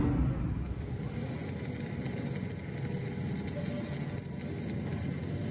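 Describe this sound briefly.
Stick (arc) welding on a steel truck rim.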